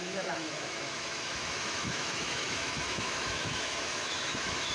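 Hand-held hair dryer blowing steadily as hair is blow-dried and styled with a round brush.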